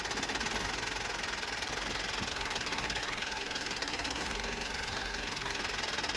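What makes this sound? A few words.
toy truck motor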